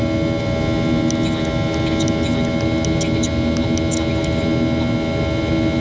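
Boeing 737-800 cabin noise in flight: the CFM56-7B jet engines and airflow make a steady drone with several fixed engine tones held over low rumble. A scatter of faint light ticks comes about one to four and a half seconds in.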